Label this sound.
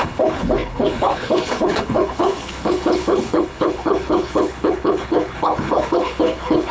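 chicken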